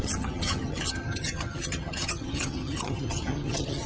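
Golden snub-nosed monkeys biting and chewing crisp celery stalks: quick, irregular, crisp crunches and snaps.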